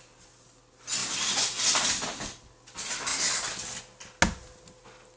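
Handling noise as a doll and toys are moved about by hand: two stretches of rustling and scraping, with one sharp knock about four seconds in.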